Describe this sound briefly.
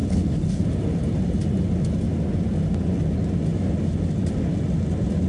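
Jet airliner's engines and airframe heard from inside the passenger cabin as a steady low rumble while the aircraft taxis, holding an even level with no spool-up.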